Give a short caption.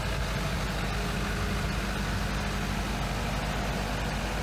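Ford 6.7-litre Power Stroke turbodiesel V8 idling steadily, with a faint steady whine over the low idle.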